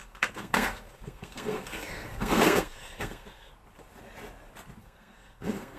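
Key-wind opener being turned on a sealed metal respirator tin, corned-beef-tin style: faint scraping and clicking as the tear strip winds, stiff and very hard to turn. A louder handling knock about two and a half seconds in.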